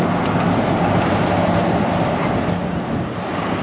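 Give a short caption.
Diesel engine of a passing chemical tanker running with a steady low drone, with wind noise on the microphone.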